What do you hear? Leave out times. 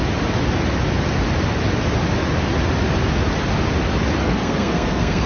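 Water of a torrent rushing through a narrow rocky gorge below, a steady, unbroken noise.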